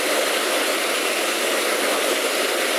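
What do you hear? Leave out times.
Steady, even rushing noise with no breaks or separate events, bright and hiss-like.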